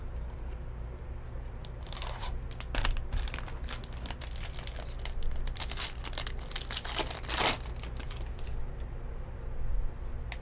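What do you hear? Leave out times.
Trading-card box and its wrapping being torn open by hand: scattered tearing and crinkling sounds with small clicks.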